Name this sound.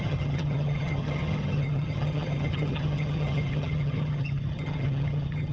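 vehicle engine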